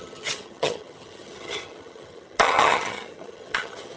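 A few separate knocks and clinks of hand tools being picked up and set down on a wooden workbench, the loudest about two and a half seconds in.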